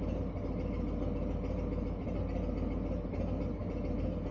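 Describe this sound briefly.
Harley-Davidson V-twin with a TBR exhaust idling steadily.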